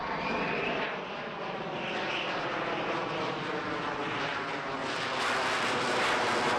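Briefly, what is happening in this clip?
F-35C Lightning II's single jet engine running hard through a display manoeuvre.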